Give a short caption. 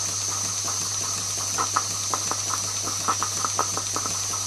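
Jensen 20G toy steam engine ticking over slowly, with a steady steam hiss and light, irregular ticks and chuffs from the cylinder.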